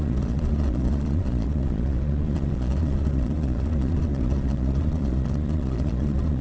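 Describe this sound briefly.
Jet engine and cabin noise of a Southwest Boeing 737 heard from inside the cabin: a loud, steady low rumble with a faint whine above it, holding even throughout.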